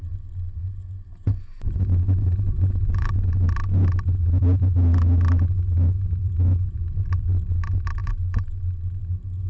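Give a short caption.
Cabin noise of a Perodua Bezza driving at speed: its 1NR-VE dual VVT-i engine and tyres on the road make a loud, steady low rumble.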